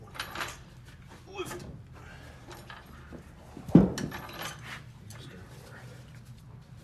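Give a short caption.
Heavy steel hydraulic bottle jack being handled and set onto a floor jack.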